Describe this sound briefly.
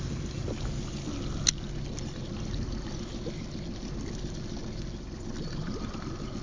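Steady low rumble of wind buffeting an action camera's microphone on an open boat.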